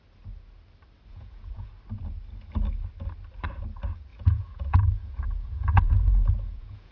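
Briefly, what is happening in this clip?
Sea water sloshing and slapping against a kayak's hull, heard through a hull-mounted camera as irregular low rumbling surges with scattered knocks.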